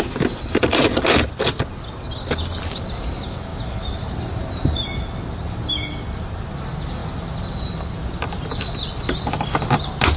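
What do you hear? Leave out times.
Hand-tool work on a scooter's plastic front panel: scattered clicks and knocks.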